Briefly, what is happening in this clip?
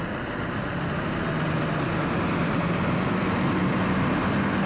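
Scania V8 diesel truck engine running on the road, its pitch rising and falling as the revs change.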